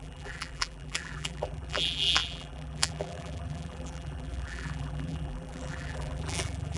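Scattered light metallic clicks and clinks as a motorcycle's front drum brake shoes and brake panel are handled and fitted back onto the wheel hub, over a steady low hum.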